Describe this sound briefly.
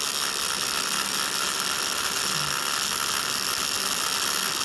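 Tattoo machine buzzing steadily as its needle draws outline work into skin.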